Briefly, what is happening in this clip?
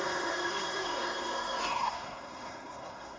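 Car windscreen wiper motor running with a steady whine.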